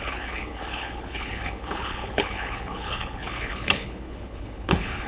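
Metal slotted spoon stirring hot milk in a stainless steel saucepan, scraping round the bottom about twice a second, with a few sharp clinks against the pan in the second half.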